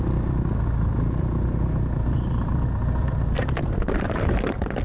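BMW R1200 GS Adventure's boxer twin engine running steadily at low speed. From about three and a half seconds in comes a cluster of sharp knocks and scrapes as the bike jolts over rough ground and pushes through brush at the trail's right edge.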